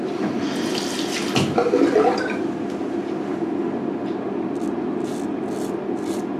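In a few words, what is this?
razor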